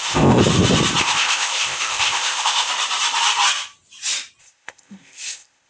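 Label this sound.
spray gun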